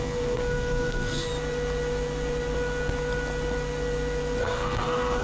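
Steady electrical hum with a clear mid-pitched tone running under it, and a few faint clicks scattered through.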